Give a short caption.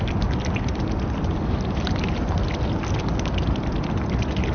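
Mute swans feeding at the water's surface, their bills dabbling and sloshing among floating pellets with many small clicks and splashes, over a steady background hiss.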